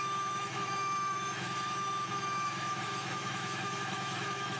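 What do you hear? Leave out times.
The DMC2 CNC mill's spindle is running with a steady high whine while a 4 mm end mill cuts 6061-T6 aluminium, the whine laid over a constant hiss of cutting and coolant spray.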